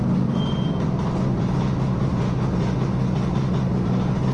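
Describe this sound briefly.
Suzuki GT750's two-stroke three-cylinder engine idling, loud and steady.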